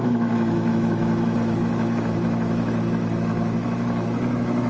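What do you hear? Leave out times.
Audi R8's engine cold-started.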